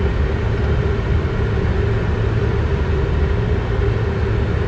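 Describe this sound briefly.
Steady cockpit noise of a Learjet 60XR on final approach, gear and flaps down: a low rumble of airflow and its twin Pratt & Whitney PW305A turbofans, with a steady hum running through it.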